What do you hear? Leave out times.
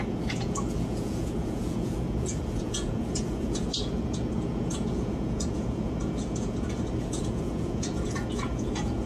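Stainless steel tea kettle being wiped with a cloth and turned in the hands: soft rubbing with scattered light clicks and taps.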